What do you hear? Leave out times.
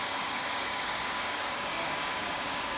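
Steady machine noise, an even hiss like a running fan or ventilation unit, with a thin steady high tone through it.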